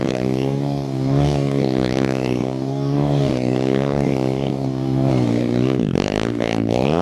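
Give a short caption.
YCF 150 pit bike's single-cylinder four-stroke engine, freshly tuned, revving hard as the bike is ridden.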